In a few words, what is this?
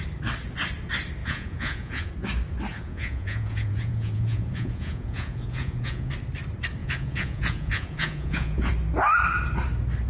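dog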